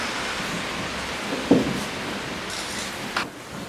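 A wooden picture frame being handled against a wall over a steady hiss: one knock a little before halfway, the loudest sound, and a sharp click near the end.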